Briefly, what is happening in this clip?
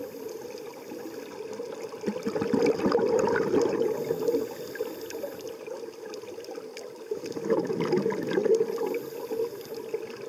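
Scuba divers breathing through their regulators, heard underwater.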